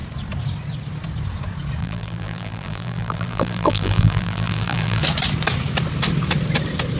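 Machete blade striking dry ground and leaf litter in an irregular series of sharp knocks, a few a second, starting about halfway through.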